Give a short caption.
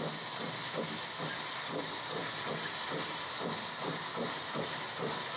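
Peckett saddle-tank steam locomotive Sir Gomer working a loaded coal train.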